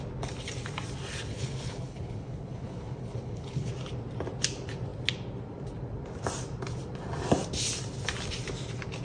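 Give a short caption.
A sheet of paper being folded by hand on a tabletop: irregular rustling and crinkling as it slides and bends, with a few sharper crackles as folds are pressed flat, over a faint steady low hum.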